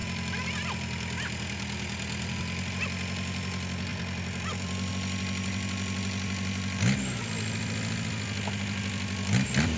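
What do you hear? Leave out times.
Belarus tractor's diesel engine idling steadily.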